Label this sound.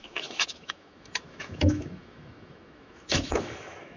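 crossbow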